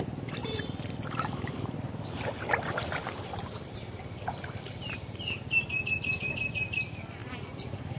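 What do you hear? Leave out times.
Outdoor countryside ambience.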